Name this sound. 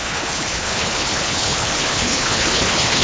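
static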